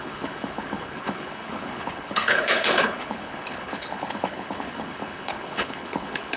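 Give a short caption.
Pot of black beans simmering, with a constant light crackle of small bubbles.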